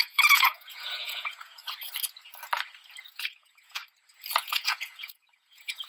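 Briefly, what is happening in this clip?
Light rustling and small taps of paper strips being handled and pressed down by hand onto a card photo frame.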